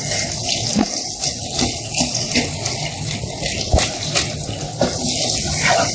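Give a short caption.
Beef stew simmering in a pot with a steady bubbling, while a plastic spoon stirs and presses the meat to test whether it has gone tender.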